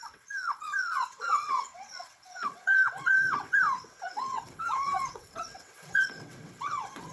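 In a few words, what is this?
puppy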